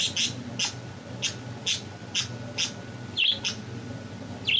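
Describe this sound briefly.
Pet budgerigars chirping in a cage.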